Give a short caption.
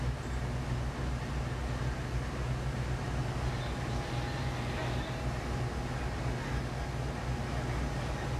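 Amtrak P42DC diesel locomotive idling with a steady low rumble.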